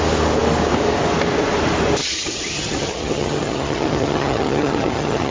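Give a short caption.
Vintage Paris Métro subway cars rolling slowly past.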